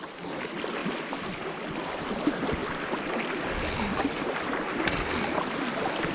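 Steady rush of flowing creek water, with a few faint short ticks over it.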